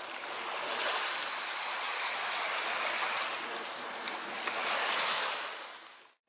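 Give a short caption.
Small waves washing onto a pebble beach.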